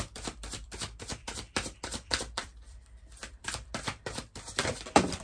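A large deck of oracle cards being shuffled by hand, cards slapping and sliding from one hand into the other in a quick run of soft strokes, about five a second. The strokes pause briefly around the middle, and one louder stroke comes near the end.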